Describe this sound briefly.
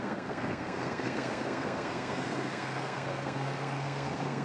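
Steady jet aircraft noise from a Boeing 777-300ER being pushed back by a tug, with a low hum that climbs slowly in pitch.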